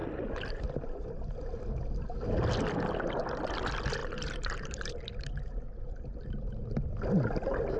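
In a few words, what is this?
water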